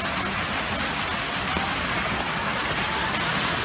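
Steady rushing splash of water from a pond fountain.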